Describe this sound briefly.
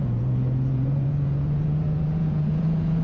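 Car engine running at steady revs.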